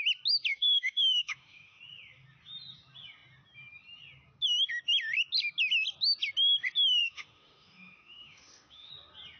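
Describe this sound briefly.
Oriental magpie-robin singing.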